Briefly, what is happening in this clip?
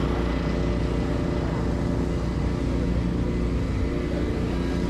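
A steady engine drone, holding the same pitch throughout.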